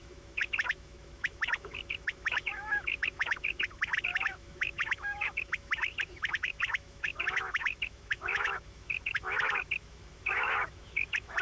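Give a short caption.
Recorded quail calls of the kind played as a hunting lure.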